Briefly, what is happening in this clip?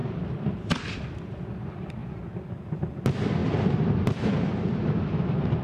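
Aerial fireworks exploding.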